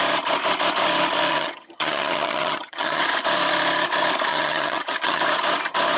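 Baby Lock Sofia 2 sewing machine running a zigzag stitch, stopping briefly about one and a half seconds in and again about a second later, with short pauses near the end as the fabric is guided forward and back.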